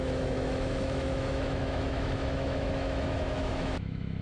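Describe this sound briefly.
Yamaha Tracer 9's three-cylinder engine running at steady cruising speed under loud wind rush.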